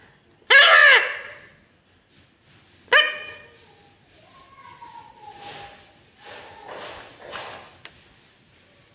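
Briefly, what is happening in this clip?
Rose-ringed parakeet vocalising.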